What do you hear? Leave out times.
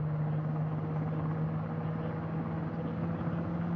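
Military transport helicopter hovering and air-taxiing low over the airfield, its rotor and turbine sound growing louder.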